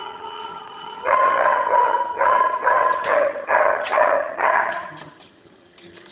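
A dog barking over and over, about eight barks in roughly three and a half seconds, starting a little over a second in.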